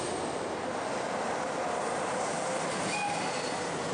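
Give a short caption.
Long freight trains running past on an elevated line: a steady rumble and clatter of container-wagon wheels over the rail joints.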